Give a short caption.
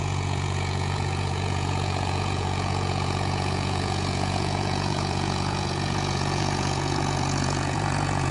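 Sonalika DI-47 RX tractor's diesel engine running steadily while it pulls a rotavator through weeds and soil.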